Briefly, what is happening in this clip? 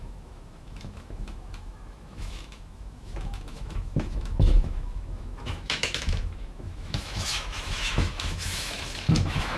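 Hand-stitching and handling stiff leather: thread drawn through stitch holes, leather rubbing and flexing as the stitched visor is bent, and scattered light knocks on the cutting mat.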